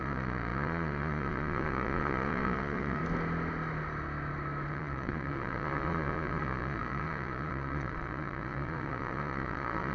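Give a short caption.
Kymco MXU 300 ATV engine running steadily under way, its pitch holding nearly level with small dips and rises now and then as the throttle changes.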